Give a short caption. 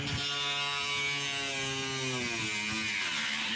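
Flex 24-volt brushless cordless angle grinder with a cut-off wheel cutting through sheet-steel body panel: a loud motor whine that sags in pitch as the wheel bites into the metal.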